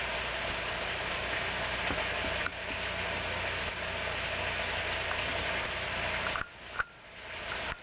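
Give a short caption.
Steady hiss of background noise.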